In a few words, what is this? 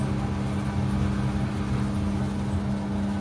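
washing machine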